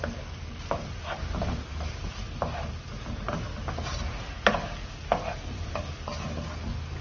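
Wooden spoon stirring and scraping a ground-beef and breadcrumb filling around a nonstick frying pan, with irregular knocks of the spoon against the pan, the sharpest about four and a half seconds in, over a low sizzle from the pan.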